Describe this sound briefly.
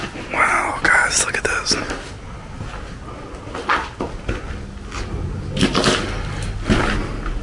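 Footsteps going down debris-littered concrete stairs and along a rubble-strewn hallway floor: irregular sharp steps and scuffs.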